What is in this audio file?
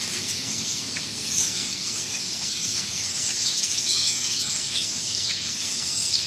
Soundscapes > Urban
AMBUrbn Late Summer Evening Chorus Cicadas Birds Insects Pedestrians Chatting Passing Vehicles Downtown Kansas City Street River Market Usi Pro AB RambleRecordings 001
This is the sound of the street outside of my apartment in Downtown Kansas City, Missouri. This was recorded on a Friday evening, around 21:00h in late August. The original intention was to capture just the birds and cicadas, but being a busy Friday night, I also caught some pedestrian chatter and vehicle traffic. My mics are a pair of Uši Pros, mounted on a stereo bar in an AB configuration on a small tripod. The mics were placed in an open window facing a parking lot and street, with a busy pedestrian path nearby. The audio was lightly processed in Logic Pro, basically just to cut the lows and very slightly boost the mid-high frequencies where the birds and cicadas were making the most noise. The weather was in the low 20s celsius, fairly humid, and overcast.
ambience, birds, chatter, cicada, cricket, evening, field-recording, insect, nature, night, pedestrians, summer, traffic